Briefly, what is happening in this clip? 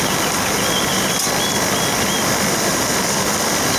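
Steady low background rumble with faint, short, high bird chirps coming in a few small runs, and one brief click.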